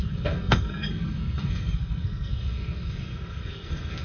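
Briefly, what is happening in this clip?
Metal fork and spoon clinking against a ceramic bowl a few times while eating, over a steady low background rumble.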